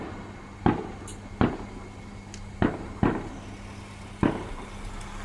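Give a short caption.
Aerial firework shells bursting one after another.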